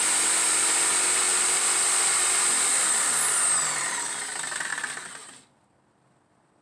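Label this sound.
jigsaw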